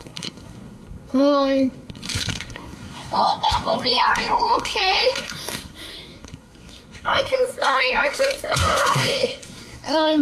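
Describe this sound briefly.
A child's voice talking and vocalizing indistinctly, with pitch gliding up and down at times, and a few sharp clicks or knocks scattered between.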